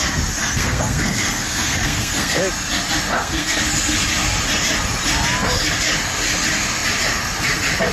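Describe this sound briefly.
Union Pacific 4014 Big Boy articulated steam locomotive rolling past close by: a steady, heavy rumble of its wheels and running gear with hissing steam.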